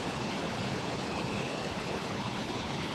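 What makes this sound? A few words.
factory ambience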